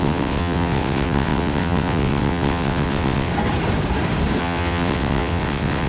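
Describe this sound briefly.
Freight train cars rolling past close by: a steady rumble of steel wheels on the rails, with many quick clicks over it.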